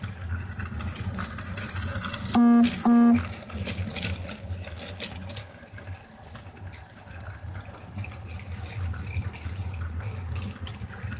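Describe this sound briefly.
Battery-powered plastic toy freight train running round a plastic track.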